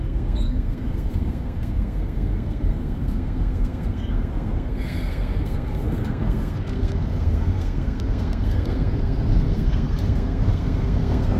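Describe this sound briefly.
Toronto subway train (TTC Line 1) running, heard from inside the car: a steady loud rumble of wheels on the rails and the car's running gear, with occasional knocks.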